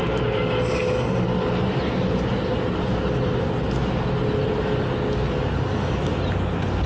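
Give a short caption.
A motorboat's engine running past on the river.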